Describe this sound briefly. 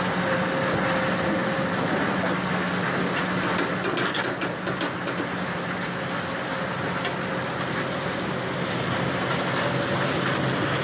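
Heavy mining machinery running: a diesel excavator engine drone under a continuous dense rattle of rock and steel, as iron ore is sifted in a skeleton bucket.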